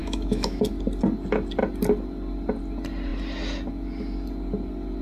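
Small clicks and taps of fingers handling a small circuit board and ribbon cable while fitting them into a GoPro Karma stabilizer's plastic handle, irregular and light, over a steady low hum.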